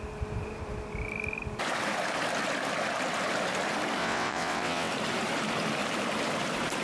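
Small mountain creek running over rocks, a steady rush of water that comes in abruptly about one and a half seconds in. Before it there is quieter outdoor ambience with a faint steady high-pitched tone and a few low thumps.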